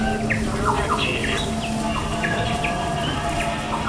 Soundscapes > Indoors
Birds and Human Voices - Biennale Exhibition Venice 2025
A mix of birds singing and experimental sounds which are drone-like, metallic and low frequency Sound recorded while visiting Biennale Exhibition in Venice in 2025 Audio Recorder: Zoom H1essential